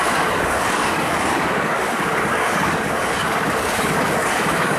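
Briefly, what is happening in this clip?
Amtrak passenger train passing close at speed: a loud, steady rush of stainless-steel coaches rolling by.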